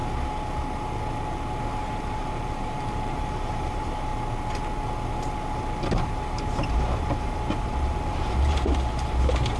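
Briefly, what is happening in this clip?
Off-road vehicle's engine idling at a standstill.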